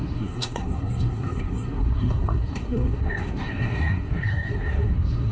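A rooster crowing faintly once, a held call of about a second and a half starting a little past halfway. A few short mouth clicks and smacks sound close to the microphone.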